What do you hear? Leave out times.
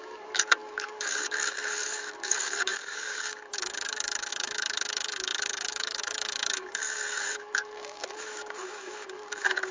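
A small wooden knob being hand-sanded or scraped with a thin strip: a dry rasping hiss of rubbing strokes. The strokes come in short bursts.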